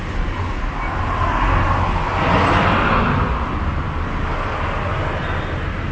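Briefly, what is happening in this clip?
Street traffic: a steady low rumble of vehicles.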